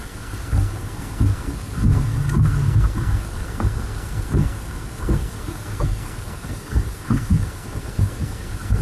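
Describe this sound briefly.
Electric bow-mount trolling motor on a bass boat humming low, cutting in and out several times.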